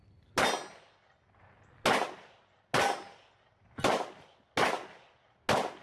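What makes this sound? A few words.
pistol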